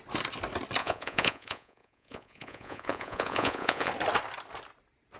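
Clear plastic blister packaging crinkling and clicking as blending brushes are handled in it, in two long bursts of rapid crackles and clicks with a short pause about two seconds in.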